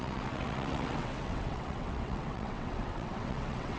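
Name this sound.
ocean surf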